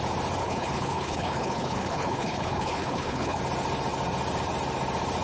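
Steady hum of running machinery, with a constant high whine running through it.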